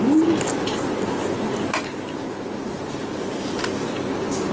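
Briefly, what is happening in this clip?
Metal nail-stamping plate being handled and shifted on the table.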